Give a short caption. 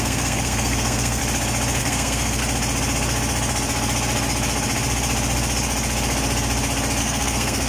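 Boat engine running steadily: a constant low drone under an even hiss.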